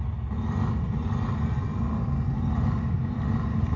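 Arena concert crowd noise: a steady, dense low roar that grows louder about half a second in.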